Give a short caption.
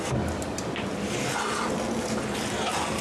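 Cast-iron milling machine table pushed along its dovetail ways by hand.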